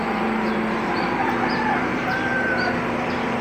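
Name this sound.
outdoor ambience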